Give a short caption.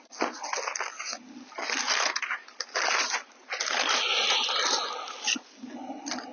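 Thin Bible pages being leafed through, a quiet run of irregular paper rustles and crinkles as a lost place is searched for.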